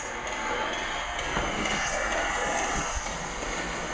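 Crowd cheering and applause heard through a television's speaker as the new year is rung in, a steady even noise.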